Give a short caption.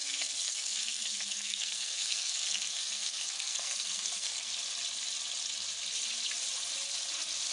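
Hilsa fish steaks sizzling steadily in hot mustard oil in a kadai.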